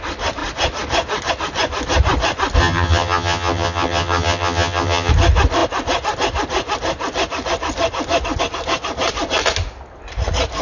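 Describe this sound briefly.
Hand saw cutting through a length of wood with quick, even back-and-forth strokes.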